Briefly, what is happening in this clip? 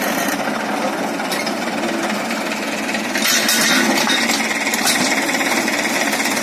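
Small diesel tractor engine running steadily with a rattling, knocking clatter as it works a front-loader bucket. A few sharp knocks stand out along the way.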